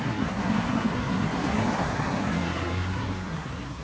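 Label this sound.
car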